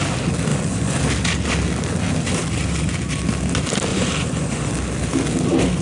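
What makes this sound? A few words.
dirt crumbling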